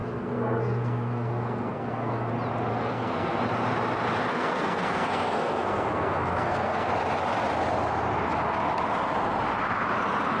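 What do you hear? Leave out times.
Twin-engine firefighting air tanker flying overhead.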